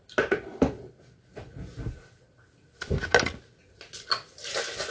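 Small objects handled and set down on a bathroom countertop: a few sharp knocks and clatters. Near the end comes a rustling scrape as a perfume bottle is drawn out of its pink cardboard box.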